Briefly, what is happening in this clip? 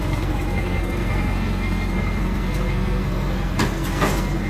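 A truck engine idling steadily.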